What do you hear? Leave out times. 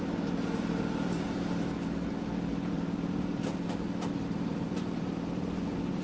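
Keisei 3000 series electric commuter train standing at a stop signal, heard from inside the passenger car: a steady low hum from the stationary train's onboard equipment, with no motor sound, and a few faint clicks.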